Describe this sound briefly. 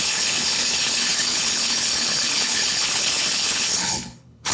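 Chicago Electric 18V cordless impact wrench hammering on a factory-torqued wheel hub assembly bolt that does not break loose. It runs in long bursts broken by five short pauses in the trigger.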